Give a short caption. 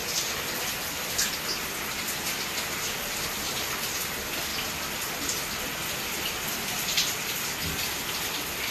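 Steady rain: an even hiss of falling rain, with many small sharp ticks of single drops striking close by.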